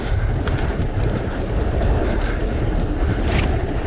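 Mountain bike riding a loose, rocky trail: a heavy rumble of wind buffeting the camera microphone over the crunch of tyres on gravel, with a few sharp rattles and knocks from the bike.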